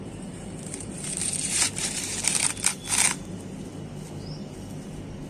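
Dry coconut husk fibre rustling and crackling as a hand pushes it into place as kindling in a brick stove, in a run of short rustles from about one to three and a half seconds in.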